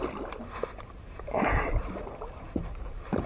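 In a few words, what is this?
water splash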